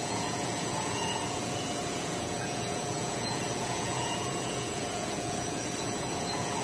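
Denim dyeing and sizing machinery in a textile mill running steadily: an even industrial machine noise with constant whining tones, and a faint higher note that comes back about every three seconds.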